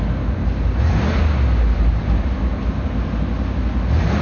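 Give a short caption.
1978 Chevrolet Corvette's 350 cubic-inch V8 idling steadily through an aftermarket Flowmaster dual exhaust, a deep, even rumble.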